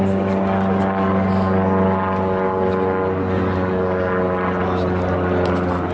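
A steady engine drone: a low, even hum with a stack of higher overtones that holds one pitch throughout.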